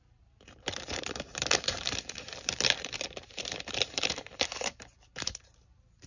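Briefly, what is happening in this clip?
Clear plastic packaging of a sticker pack crinkling and rustling as it is opened and the stickers are pulled out, in two long stretches with a short pause between.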